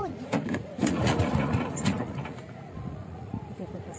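The engine of a bangka outrigger boat starting up, a louder rumbling stretch with a few clicks beginning about a second in, with voices around it.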